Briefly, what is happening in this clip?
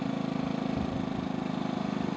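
Brixton Felsberg 250's single-cylinder engine running under way, its pitch rising and falling several times as the throttle opens and closes, over a steady rush of wind noise.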